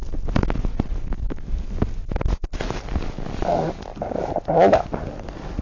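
Loud rubbing and rustling with scattered knocks, clothing and bodies shifting right against the microphone as an adult repositions a child in her lap, easing off after about three seconds. Two short wordless voice sounds come near the end.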